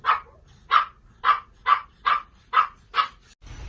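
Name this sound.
dog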